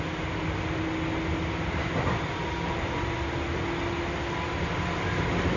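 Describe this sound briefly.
Interior running sound of a Seibu 2000 series electric train with field-chopper control, in a motor car: the traction motors' whine climbs in pitch as the train pulls away.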